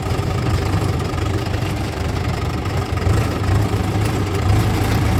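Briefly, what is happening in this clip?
Diesel tractor and JCB 3DX backhoe loader engines running in a steady low drone.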